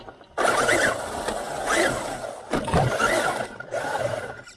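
Traxxas Unlimited Desert Racer RC truck's brushless electric motor, heard from a camera strapped to the truck, whining up and down several times with the throttle over a loud rush of tyre, grass and wind noise. There is a sharp knock a little before three seconds in, and the sound stops suddenly near the end.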